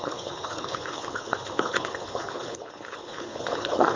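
Chicken curry gravy with cream bubbling at a simmer in a large metal pot, with a scatter of small pops. A wooden spoon stirs through it, a little louder about four seconds in.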